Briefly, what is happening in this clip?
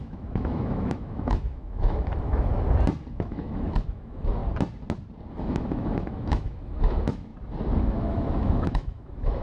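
Aerial firework shells bursting in a dense barrage.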